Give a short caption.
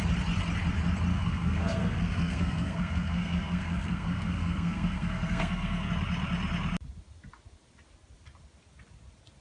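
Ford Super Duty pickup driving slowly, heard inside the cab: a steady low engine drone with road noise.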